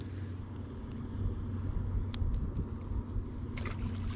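Steady low hum of a boat engine running, with a short knock or splash about three-quarters of the way in.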